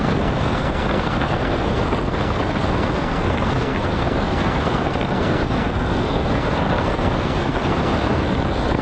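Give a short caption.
ÖBB class 4024 Talent electric multiple unit running at about 140 km/h: a steady noise of wheels on the rails and air rushing past, with no change in pace.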